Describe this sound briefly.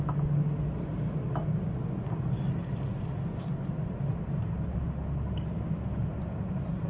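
A steady low hum, with scattered soft wet squelches and light clicks as marinated chicken pieces are pulled from the marinade in a glass bowl and laid on a plate.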